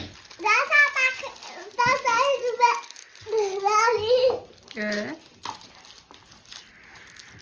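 High-pitched voices of young children talking and calling out in several short phrases.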